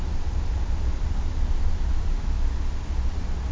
Le[]rstelle - ein kunsttherapeutisches Projekt, welches sich als Rauminstallation mit dem Thema Stille auseinander setzt. Zu besuchen im Park des Klinikums Christophsbad in Göppingen....
heima®t - eine klangreise durch das stauferland, helfensteiner land und die region alb-donau